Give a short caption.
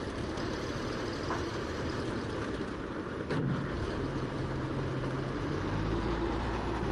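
Heavy diesel engine running steadily.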